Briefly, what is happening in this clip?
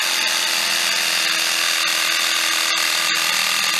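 Small portable air compressor running steadily, pumping air into a 3D-printed tank to pressurize it.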